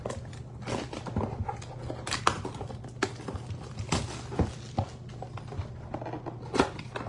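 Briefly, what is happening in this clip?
A Bowman baseball card blaster box being opened by hand and its card packs pulled out: irregular cardboard taps, scrapes and crinkles, over a faint steady low hum.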